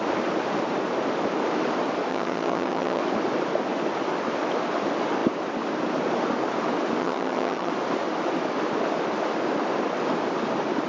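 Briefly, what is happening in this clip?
Creek running steadily: an even rushing hiss, with a few faint ticks.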